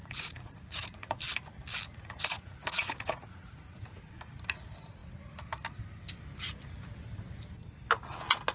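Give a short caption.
Socket ratchet on an extension clicking in several runs of quick strokes, with short pauses between, as loosened spark plugs are spun out of the cylinder head.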